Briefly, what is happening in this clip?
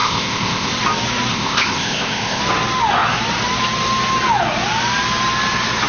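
Steady machinery hum and noise filling a workshop.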